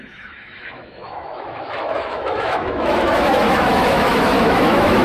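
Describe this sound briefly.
Fighter jet's engines as it flies a low pass overhead.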